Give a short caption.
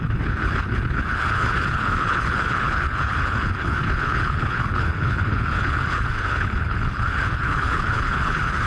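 Steady, loud rush of freefall wind over a helmet-mounted camera's microphone during a skydive.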